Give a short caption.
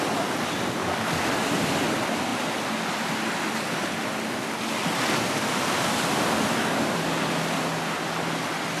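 Ocean surf breaking and washing up a sandy shore, a loud, steady rush of waves.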